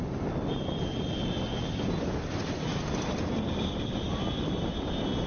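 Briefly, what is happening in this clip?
Wind rushing over the microphone together with engine and road rumble from a motorcycle riding at highway speed through traffic.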